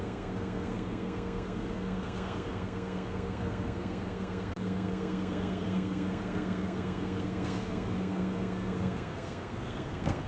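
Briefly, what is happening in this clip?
Steady engine hum over street traffic noise.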